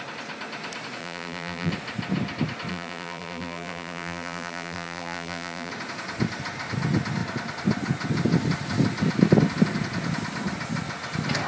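A machine engine running steadily with a fast, even ticking, mixed with irregular low rumbling surges that grow stronger about six seconds in.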